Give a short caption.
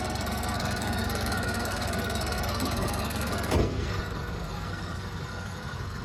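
Range Rover Evoque's 2.0-litre turbocharged four-cylinder engine idling steadily with the bonnet open.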